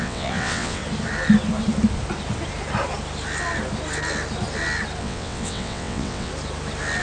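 A bird calling repeatedly in short harsh calls, grouped in threes about half a second apart, with a pause between groups. A steady low hum runs underneath.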